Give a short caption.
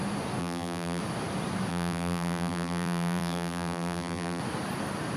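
Steady low rumble of road traffic, with a continuous high insect drone and a few short bird chirps scattered through.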